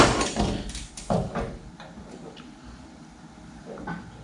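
A few sharp knocks and clatters, loudest in the first second and a half, then quieter scraping and small clicks: a fuel level sender being set into the opening of a metal fuel tank for a test fit, checking that its float stays off the tank bottom.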